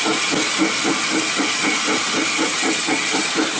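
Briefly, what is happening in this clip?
Hunslet Austerity 0-6-0 saddle tank steam locomotive pulling away with its train.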